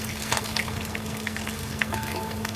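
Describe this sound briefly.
Food frying in hot oil.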